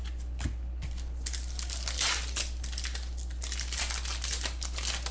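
Wrapper of a Panini Contenders football card pack crinkling as hands tear it open and handle it, loudest about two seconds in. Two light knocks come about half a second in.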